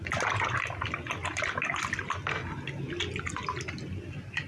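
Water splashing and dripping in a small plastic tub as a muddy toy car is dunked and washed in it by hand. It is busiest in the first two and a half seconds, then thins to scattered drips and splashes.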